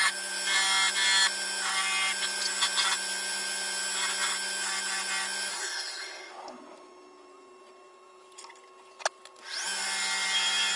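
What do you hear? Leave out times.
Wood lathe spinning a cherry bowl blank while a bowl gouge cuts into it, a steady hum with the rough noise of the cut.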